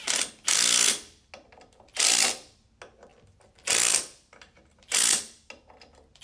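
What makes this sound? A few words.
cordless driver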